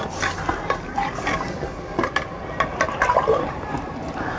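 Steel ladle stirring a thin, watery black-chickpea curry in an aluminium pressure cooker: liquid sloshing, with irregular clinks of the ladle against the pot.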